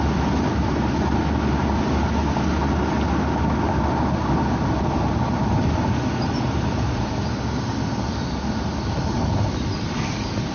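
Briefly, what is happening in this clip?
Car engine and tyre noise heard from inside the cabin while driving along a concrete road.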